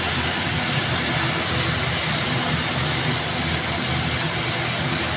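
Steady kitchen noise while noodles cook on a gas stove: a low, even hum with a hiss over it, unchanging throughout.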